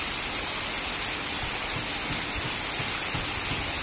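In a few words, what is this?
rain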